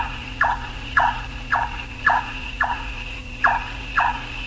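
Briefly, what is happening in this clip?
Large-tailed (white-tailed) nightjar calling.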